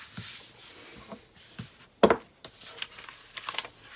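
Handling noise at a sewing table: hands smoothing a strap piece of non-fabric material on a cutting mat and paper pattern pieces rustling as they are picked up, with small clicks and one sharp knock about two seconds in.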